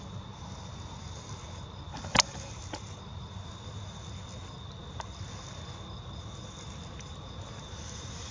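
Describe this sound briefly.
A steady, high insect trill holding one unchanging pitch over a low rumble.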